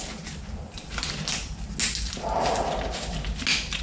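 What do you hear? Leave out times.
Scattered light clicks and knocks as paint cans, a catalyst can and a plastic mixing cup are handled on a workbench, with soft breathing in between.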